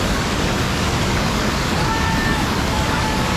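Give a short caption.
Waterfall in full monsoon flow: a loud, steady rush of heavily falling water.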